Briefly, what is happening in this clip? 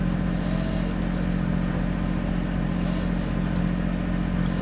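Catamaran's starboard engine running at a steady, even drone while the boat motors along.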